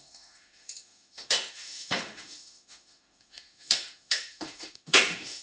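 Hard plastic parts of a portable embroidery machine being handled: irregular sharp knocks and clatters, about seven of them, the loudest about five seconds in.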